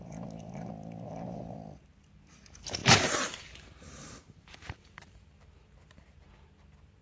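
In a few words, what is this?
leopard cat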